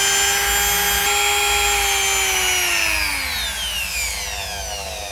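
Ryu RDG 3.2 mini die grinder's electric motor whining at full speed, with no load on it. About two and a half seconds in, its pitch falls smoothly and settles lower as the speed is turned down.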